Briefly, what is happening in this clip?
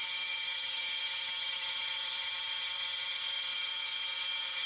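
Milling machine spindle spinning a 36-grit bowl grinding disc as it surfaces a metal block: a steady high-pitched machine whine with a grinding hiss.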